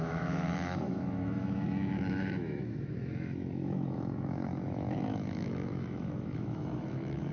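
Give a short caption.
A pack of 450 cc flat-track racing motorcycles running hard around a dirt oval, engines revving up and down through the corners and straights.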